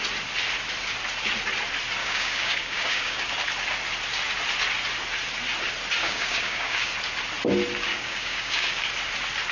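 Paper pages rustling and flicking as many people turn through their Bibles at once, a steady crackle full of small ticks. One short sharp thud stands out near the end.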